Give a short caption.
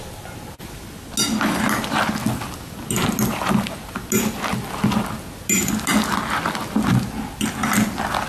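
Metal spoon stirring sauce-coated eggplant cubes in a ceramic bowl.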